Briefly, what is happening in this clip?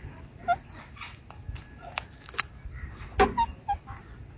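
Parakeets feeding on guava: scattered sharp clicks and small knocks of beaks biting into the fruit and feet on the wooden perch.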